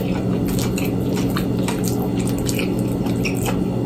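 A person chewing food close to the microphone, with soft wet mouth sounds and faint scattered clicks over a low steady hum.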